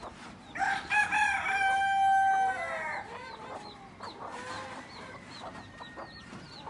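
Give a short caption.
Domestic chickens in a yard.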